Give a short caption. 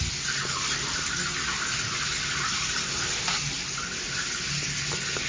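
Bath water running and splashing as a dog is washed in the tub.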